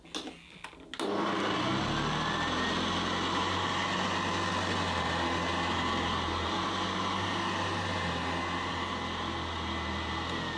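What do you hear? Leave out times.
Two vintage Hoover upright vacuum cleaners run one after the other.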